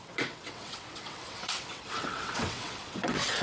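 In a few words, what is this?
cordless ratchet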